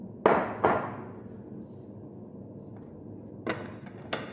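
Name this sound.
plastic bowl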